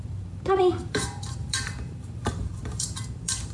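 Kitten's claws and paws knocking and scraping on the stainless steel bowl it sits in: a handful of sharp metallic clinks, one leaving the bowl ringing for about a second.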